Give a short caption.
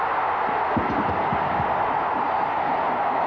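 Stadium crowd cheering and yelling, many voices at once, loud throughout.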